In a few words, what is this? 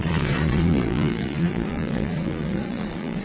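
engine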